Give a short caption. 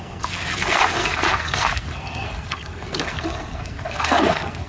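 Hammer driving a wooden stake into a riverbed.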